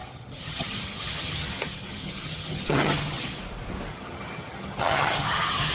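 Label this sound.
impact wrench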